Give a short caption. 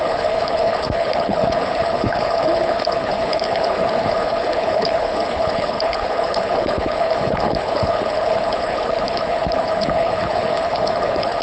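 Underwater reef ambience picked up by a submerged camera: a continuous crackle of fine clicks over a steady hum, with irregular low thuds of water moving against the housing.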